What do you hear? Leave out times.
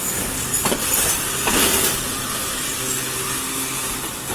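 Pakistan Railways passenger coaches running past and pulling away, wheels knocking over the rail joints.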